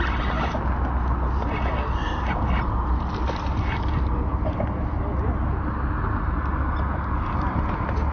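Wind rushing over the microphone in a steady deep rumble, with a spinning reel being cranked to retrieve fishing line.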